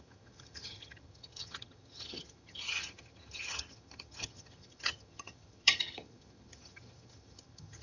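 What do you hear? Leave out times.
Glossy slime being squeezed, stretched and pulled apart by hand, giving scattered sharp sticky clicks and crackles.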